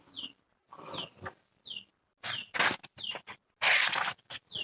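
Paperback book pages being handled and turned, with a sharp paper snap a little before three seconds in and a louder rustle of pages about a second later. A bird chirps repeatedly in the background, each chirp a short falling note.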